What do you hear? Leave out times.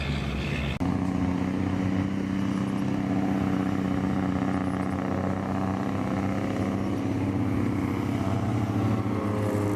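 Heavy diesel truck engines engine-braking (jake brake), a loud, steady low drone held at an even pitch.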